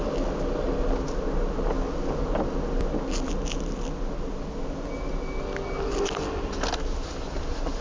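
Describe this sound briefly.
Car engine running at low speed with road rumble, heard from inside the cabin as a steady buzzing hum.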